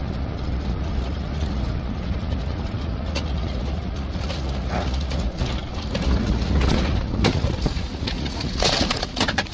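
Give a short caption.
Vehicle crash: a steady low rumble from the vehicle.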